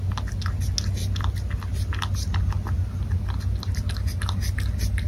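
Domestic cat eating from a dish: faint, irregular wet chewing clicks, several a second.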